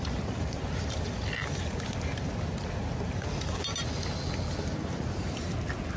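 Snail shells clicking and clinking against a wire grill rack as they are picked up and handled. A few separate clicks, the sharpest just before four seconds in, over a steady low hiss.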